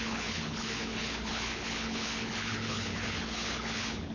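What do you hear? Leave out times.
Cloth rag rubbed back and forth over a bare wood panel, working in a dark wood finish: a steady run of swishing strokes.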